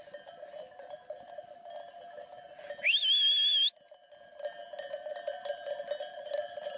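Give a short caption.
Many livestock bells worn by a grazing flock of sheep and goats, clanking and jingling without a break.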